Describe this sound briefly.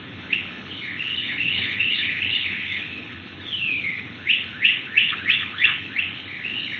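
Wild songbirds singing.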